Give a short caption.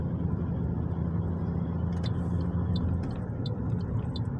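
Car engine and tyre noise heard from inside a moving taxi's cabin: a steady low hum with road rumble.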